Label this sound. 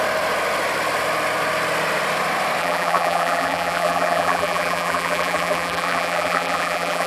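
tractor engine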